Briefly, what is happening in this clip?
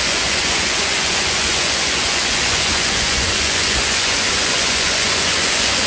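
Steady rush of a mountain waterfall and stream cascading over rocks.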